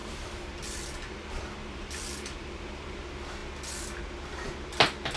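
Compressed air hissing out of the open spark plug holes of a Honda J-series V6 as it is turned over by hand, in several short puffs as each piston comes up on compression. A single sharp click near the end.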